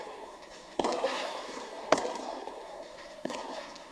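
Soft tennis rally: the rubber ball is struck by rackets three times, about a second apart, each hit a sharp pop that echoes under the roof, with faint shoe scuffs on the court.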